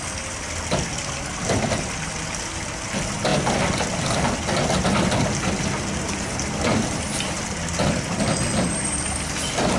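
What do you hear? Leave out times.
Compressed-natural-gas AutoCar ACX garbage truck driving past close by, its engine and tyres making a steady roar with air-brake hisses.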